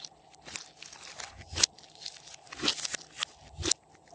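Hands squeezing and kneading a large lump of slime, with irregular wet crackles and pops as trapped air bursts. There is a sharp pop near the middle and another near the end.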